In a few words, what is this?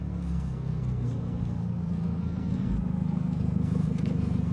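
car engine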